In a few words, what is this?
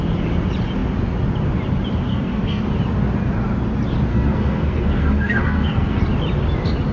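oriole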